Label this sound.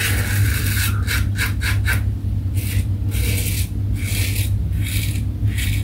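safety razor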